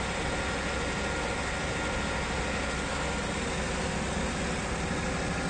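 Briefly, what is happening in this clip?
Large twin-turbocharged diesel generator engine running steadily, loud and full.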